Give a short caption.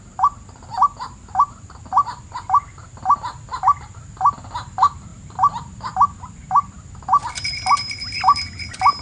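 White-breasted waterhen calling.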